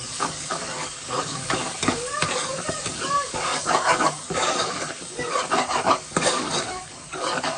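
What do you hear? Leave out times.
A metal spoon stirs ground spices into onions frying in oil in a metal pot, scraping and knocking against the pot while the oil sizzles.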